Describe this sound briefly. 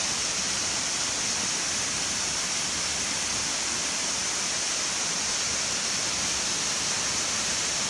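Waterfall pouring down a grassy rock face, heard close up as a steady, unbroken rush of falling water with a strong hiss.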